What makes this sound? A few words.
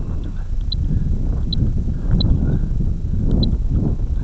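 RC transmitter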